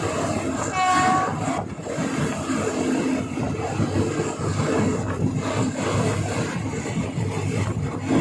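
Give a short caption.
Passenger train running along the track with a steady rumble.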